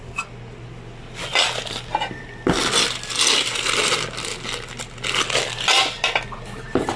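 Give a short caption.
Cardboard box being opened and unpacked by hand: flaps scraping and rustling, plastic wrapping crinkling, and irregular knocks of metal and plastic parts against the cardboard. A faint steady low hum lies underneath.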